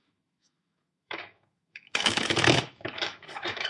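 A tarot card deck being shuffled by hand: a short rustle of cards a little over a second in, then a dense run of clicking, riffling cards for nearly two seconds from about halfway.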